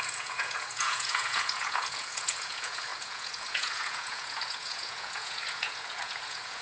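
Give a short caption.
Bottle-gourd kofta balls deep-frying in hot oil in a kadai.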